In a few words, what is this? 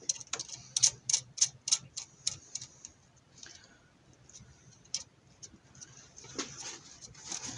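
mirror mount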